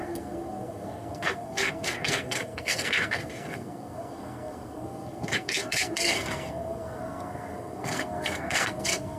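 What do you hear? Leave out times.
Stone pestle grinding a wet red chili-spice paste in a stone mortar: gritty stone-on-stone rubbing strokes that come in quick runs with pauses between.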